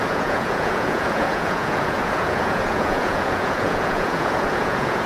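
Fast-flowing small river rushing over stones in white water: a steady, even rush.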